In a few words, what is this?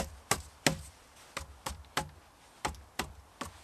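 wooden poles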